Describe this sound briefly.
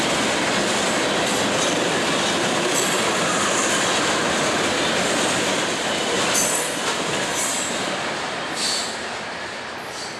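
Freight cars of a mixed freight train rolling past at speed: a steady rumble and clatter of steel wheels on rail, with brief high-pitched wheel squeals now and then.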